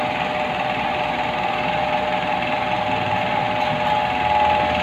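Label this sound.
motor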